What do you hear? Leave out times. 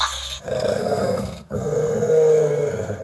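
A pet growling at a food bowl.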